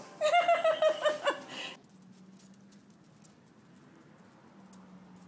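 A second or so of repeated short, high-pitched voice sounds, then an abrupt cut to a faint steady low hum.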